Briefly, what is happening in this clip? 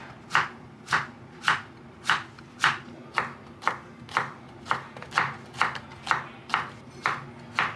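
Kitchen knife cutting carrot on a wooden cutting board.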